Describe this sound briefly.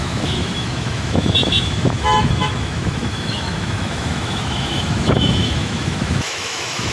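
Wet-road traffic: motorcycle and car engines and tyre hiss.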